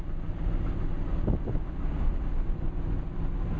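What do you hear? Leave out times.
350 Chevy small-block V8 with Flowmaster mufflers running steadily while driving a 1937 Ford street rod coupe, heard from inside the cabin together with road and wind noise.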